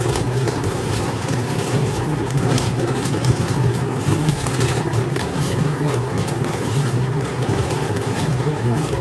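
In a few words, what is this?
simmering pot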